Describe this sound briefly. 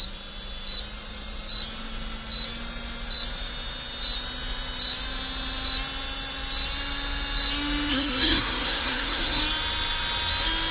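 Electric nail drill's handpiece motor running up as its speed is stepped from about 10,000 to 35,000 rpm: a steady whine that rises slowly in pitch and grows louder throughout.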